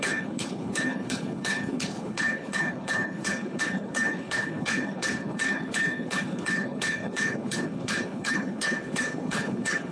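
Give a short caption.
Blacksmith's hand hammer forging hot iron on an anvil.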